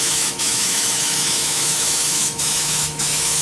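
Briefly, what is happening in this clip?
Air-powered spray gun with a can of texture coating screwed on, hissing loudly as it sprays in trigger pulls. There are long passes and runs of short bursts, with the hiss cutting on and off sharply.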